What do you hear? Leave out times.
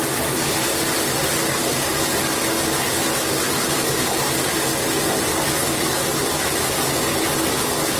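Bathtub tap running steadily, filling the bath with water.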